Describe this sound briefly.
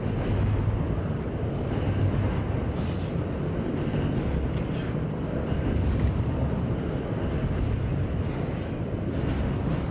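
Double-stack intermodal freight train rolling steadily across a steel trestle bridge: a continuous rumble of steel wheels on rail, with clicks as wheels pass over rail joints.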